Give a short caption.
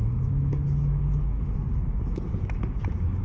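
Steady low outdoor rumble on the camera microphone, with faint distant voices and a few sharp tennis-ball knocks from the courts.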